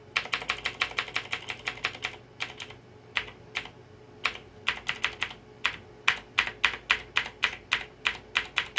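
Quick, irregular clicking in runs of several clicks a second, broken by short pauses.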